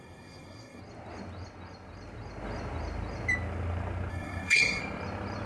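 Alexandrine parakeet giving one short, loud call about four and a half seconds in, after a faint short chirp a second or so before, over a low steady background rumble.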